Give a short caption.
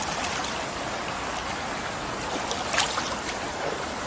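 Shallow river running over a gravel bed, a steady rush of water.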